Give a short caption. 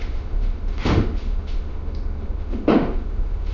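Hand massage on a client: soft rubbing and handling sounds, with three louder slaps or knocks.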